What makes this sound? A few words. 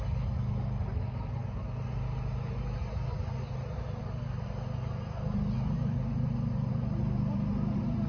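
concrete pump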